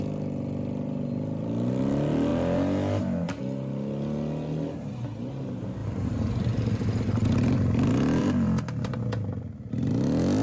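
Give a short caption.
Honda Benly 125T parallel-twin engine breathing through a pair of cheap scrap-yard silencers.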